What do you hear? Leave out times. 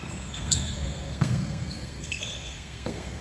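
A volleyball being struck during a rally, each hit a sharp slap that echoes around the sports hall.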